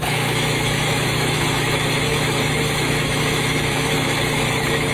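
An old Cuisinart food processor switches on just after the start and runs steadily, its motor humming and the blade whirring as it purées garlic and olive oil into a paste.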